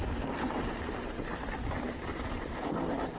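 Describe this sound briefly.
Continuous rattle and rumble of a bike going over a rough dirt trail, with scattered clicks and knocks from the frame and tyres, and wind on the microphone.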